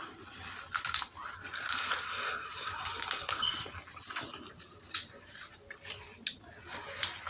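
Snow crab being eaten: wet chewing, with sharp snaps and plastic crinkling as gloved hands crack and pull apart the shells. The sharpest snap comes about four seconds in.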